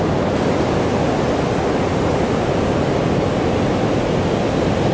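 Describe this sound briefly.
Sea surf breaking on a beach: a steady rushing wash of waves that swells slightly now and then, with no single wave standing out.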